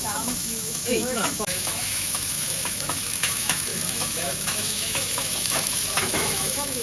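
Wagyu steak sizzling steadily on a hot teppanyaki steel griddle. A knife and a flat spatula click and scrape against the steel as the steak is cut.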